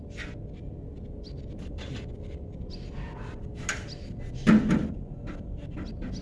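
Scattered faint clicks and taps, with a louder knock about four and a half seconds in.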